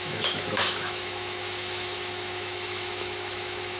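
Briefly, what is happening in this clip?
Food sizzling in a frying pan on an induction hob, with a few sharp knocks of utensils.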